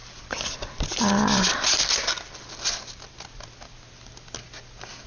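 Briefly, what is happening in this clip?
Paper packaging and a leather pouch being handled.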